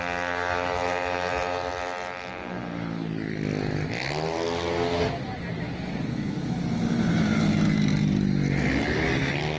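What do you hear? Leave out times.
Racing 130cc automatic scooters with single-cylinder engines revving hard as they pass, several times over. The engine note climbs as they accelerate and drops as they back off.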